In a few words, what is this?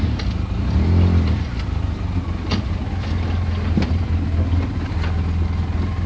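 quad bike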